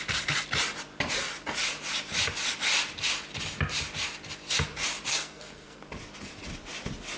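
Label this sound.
paintbrush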